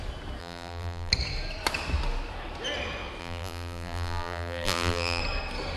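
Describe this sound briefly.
Badminton rackets striking a shuttlecock, sharp clicks at irregular intervals from rallies on several courts, with sneakers squeaking on a hardwood gym floor. Everything echoes in a large gymnasium over steady voices.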